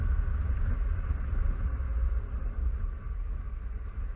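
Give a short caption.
Honda Silverwing 600 maxi-scooter on the move, heard from the rider's helmet camera: a heavy, steady wind rumble over the engine and drivetrain drone, whose pitch slowly rises and falls with speed.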